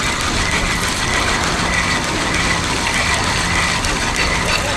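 Fishing reel being cranked, its gears running steadily.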